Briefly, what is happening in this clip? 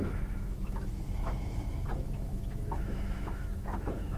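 Small waves lapping and slapping against a boat's hull in irregular splashes, over a steady low hum.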